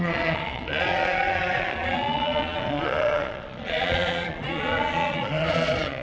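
A large flock of sheep bleating continuously, many calls overlapping one another.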